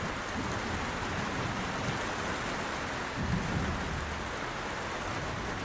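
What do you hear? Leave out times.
Steady heavy rain, with low rumbles of thunder.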